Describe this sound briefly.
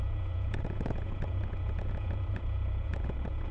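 Aeroprakt A22LS Foxbat ultralight's Rotax 912 ULS four-cylinder engine and propeller running steadily as the aircraft taxis on the ground, heard from inside the cockpit as a loud, constant low drone.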